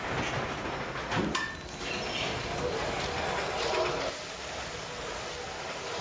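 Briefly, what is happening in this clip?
Automatic bag-palletizing machine running: steady mechanical noise with a low hum and scattered clicks and knocks.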